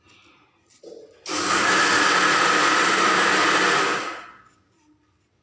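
A loud, steady rushing noise from an off-camera household appliance starts suddenly about a second in, runs for about three seconds, then dies away, after faint small handling sounds.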